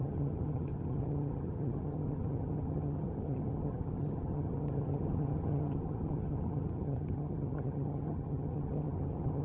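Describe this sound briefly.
Airbus A320 jet engines running at climb power, heard inside the cabin as a steady deep rumble and rush of air with faint steady tones humming through it.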